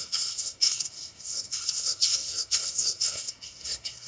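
Scissors cutting through folded cloth: a run of short, crisp snips, about two a second.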